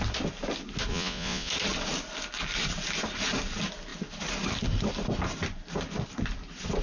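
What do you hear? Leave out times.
Kraft-paper-backed fiberglass insulation being rolled and pushed up through a hole into a trailer's ceiling cavity: irregular rustling and crinkling with scattered knocks and bumps against the ceiling panel.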